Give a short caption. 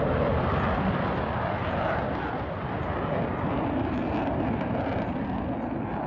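Jet noise from Blue Angels F/A-18 Super Hornets passing overhead.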